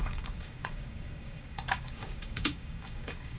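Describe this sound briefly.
Computer keyboard typing.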